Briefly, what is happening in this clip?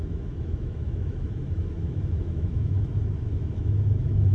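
Car heard from inside the cabin.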